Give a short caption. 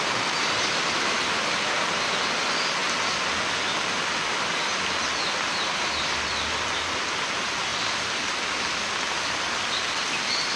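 Heavy monsoon rain falling steadily.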